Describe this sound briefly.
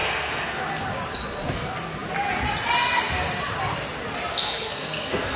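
A basketball dribbling on a hardwood gym floor, with sneakers squeaking briefly several times, over spectators' indistinct chatter echoing in the gym.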